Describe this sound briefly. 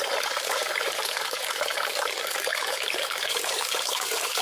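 Thin streams of water trickling steadily from the clay spouts into a shallow pond, splashing lightly on the water's surface.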